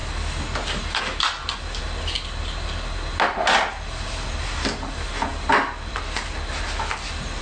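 Small objects being picked up and set down on a desktop while it is cleared: scattered taps, clicks and paper handling, with two louder knocks about three and five and a half seconds in, over a steady low hum.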